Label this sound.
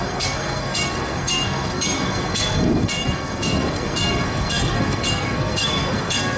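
bell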